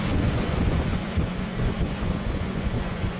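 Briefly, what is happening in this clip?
Engine of an open-sided tour bus running with a steady low hum as it climbs a mountain road, with wind rushing over the microphone.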